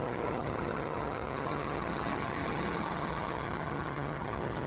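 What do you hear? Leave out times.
D51 498 steam locomotive pulling slowly away, working steam, with a few sharp clanks from the running gear and rails.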